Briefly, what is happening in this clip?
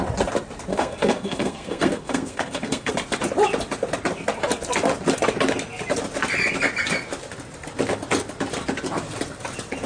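Flock of half-grown chickens eating fattening feed: a constant run of quick beak taps on the feed dishes and concrete floor, with soft clucking among them.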